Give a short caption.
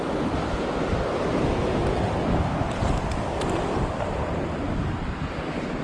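Wind buffeting the microphone.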